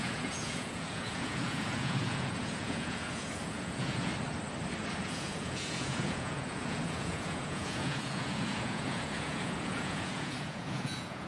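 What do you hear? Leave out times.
Intermodal freight train rolling past, its double-stack container cars and trailer-carrying flatcars running on steel wheels: a steady rumble and rattle with irregular clacks from the wheels over the rail.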